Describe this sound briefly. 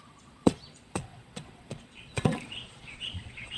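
Short-handled hoe chopping into dry, chalky topsoil as soil is dug and scooped up by hand: a string of irregular sharp knocks and scrapes.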